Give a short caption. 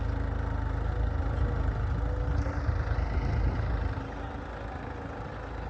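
New Holland 3600-2 tractor's three-cylinder diesel engine running steadily under load as it pulls a two-bottom mouldboard plough through dry soil.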